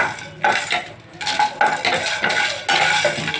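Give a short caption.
Wooden spatula stirring whole spices as they dry-roast in a metal frying pan: quick, irregular scrapes, with the seeds rattling against the pan.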